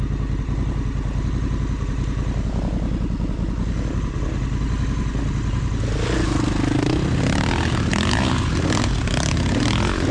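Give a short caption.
Honda Africa Twin CRF1100 DCT's 1084 cc parallel-twin engine running while the bike is ridden off road.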